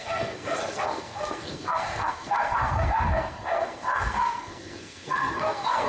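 Wire-haired dachshund puppies yapping, faint, in a run of short bursts every half second or so.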